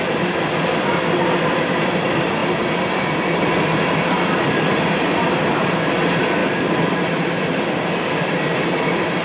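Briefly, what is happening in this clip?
Freight train hopper cars rolling past at a steady speed: a continuous loud rumble and rattle of steel wheels on the rails.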